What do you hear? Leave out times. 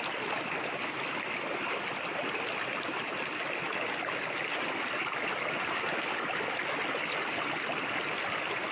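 River water rushing steadily.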